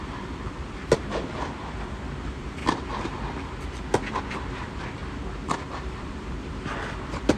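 Tennis rally: a ball struck back and forth with rackets, about six sharp hits every second and a half or so, with quieter ball bounces on the clay court between them.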